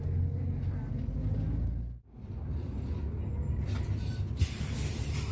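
Steady low running rumble inside a moving public-transport vehicle. It drops out abruptly for a moment about two seconds in, then resumes. Near the end comes a hiss of released compressed air.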